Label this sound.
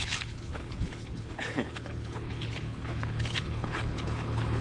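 motorcycle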